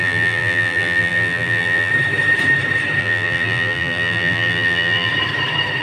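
Workshop machinery running with a loud, steady high-pitched whine over a low rumbling hum. A second, lower tone slides slowly down in pitch in the last few seconds.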